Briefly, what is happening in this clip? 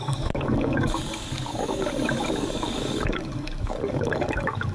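Scuba regulator breathing heard underwater.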